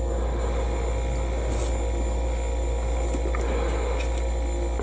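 Steady low electrical hum with a faint high whine, broken by a few faint light clicks, the sharpest one just before the end.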